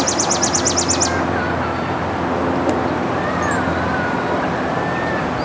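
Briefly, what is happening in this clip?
Outdoor birdsong.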